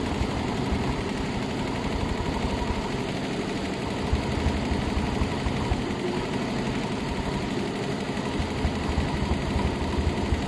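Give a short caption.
Richpeace multi-head computerized quilting machine running, its row of needle heads stitching steadily at speed.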